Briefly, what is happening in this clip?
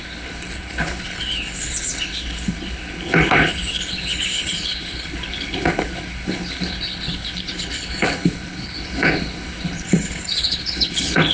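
Small birds chirping in the background throughout, with occasional sharp knocks of a chef's knife on a wooden cutting board.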